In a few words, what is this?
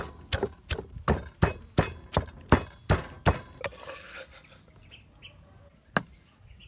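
mortar and pestle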